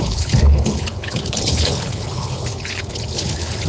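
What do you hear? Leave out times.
Kitchen sink tap running while freshly scaled and gutted sand dabs are rinsed under the water.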